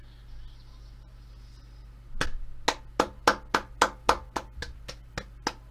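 One person clapping hands in approval, a steady run of sharp claps at about four a second starting nearly two and a half seconds in, over a faint steady low hum.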